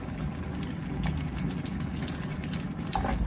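Stripe-peeled aubergines frying in olive oil in a non-stick pan: a steady, gentle sizzle. A few short knocks come near the end as more aubergines are laid into the pan.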